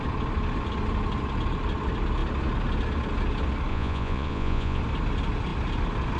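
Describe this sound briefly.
Steady heavy road-traffic rumble.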